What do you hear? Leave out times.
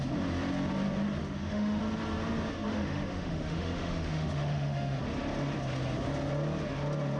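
2386cc Volkswagen air-cooled flat-four race engine on twin 48 IDF downdraught Weber carburettors, heard from inside the cabin under hard driving. Its note climbs and drops again and again as the car accelerates between corners and lifts off.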